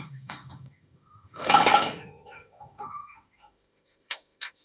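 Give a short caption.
Pani puri puris frying in hot oil.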